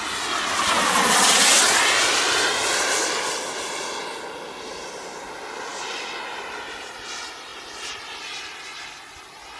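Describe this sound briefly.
Turbine-powered RC jet, a Boomerang Taurus with a JetCat P160 turbine, flying past with a rushing jet whine.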